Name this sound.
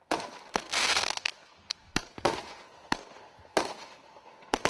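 fireworks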